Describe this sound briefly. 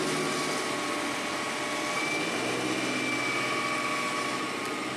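Hydraulic excavator's diesel engine running steadily under a wavering hydraulic whine as the arm and bucket work.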